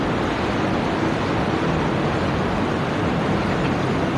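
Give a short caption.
Steady rushing noise of electric wall fans running, their air buffeting the microphone.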